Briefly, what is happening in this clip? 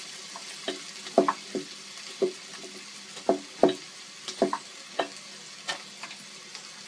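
Chopped onion and capsicum sizzling in a non-stick kadhai as a wooden spatula stirs them: a steady frying hiss with irregular knocks and scrapes of the spatula against the pan.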